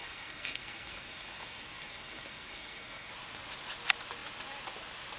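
Low steady hiss of a quiet car cabin, with a few faint clicks and one sharp tick about three and a half seconds in.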